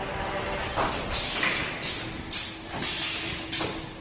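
Wire-forming and welding machines running in a workshop: a steady machine hum with several short, sharp hisses of air at irregular intervals.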